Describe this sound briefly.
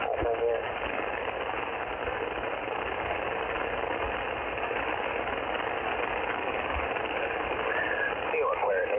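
Icom IC-R30 receiver tuned to 8918 kHz upper sideband on the HF aeronautical band, putting out steady hiss and static.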